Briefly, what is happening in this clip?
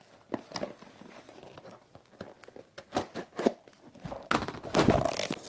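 A mailing envelope being torn open by hand and its packaging crumpled.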